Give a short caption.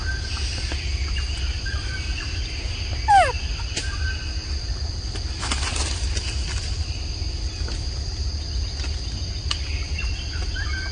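Forest ambience: a steady high-pitched insect drone with scattered bird chirps.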